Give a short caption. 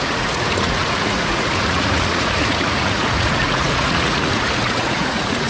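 Mountain stream water flowing, a steady even rush of moving water.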